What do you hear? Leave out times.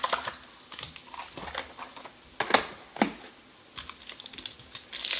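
Hands handling and opening a cardboard trading-card box, with scattered taps and clicks.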